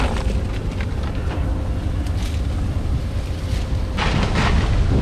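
Wind buffeting the microphone as a steady low rumble. Over it, dry cat kibble rustles and rattles as it is scooped from a plastic feed sack in the first half-second, and the sack rustles again briefly about four seconds in.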